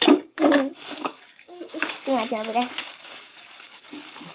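Clear plastic bag crinkling and rustling as it is handled, with a few sharp knocks near the start.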